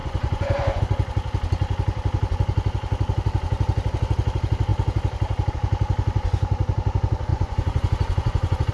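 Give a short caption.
Portable bandsaw mill's gasoline engine idling steadily.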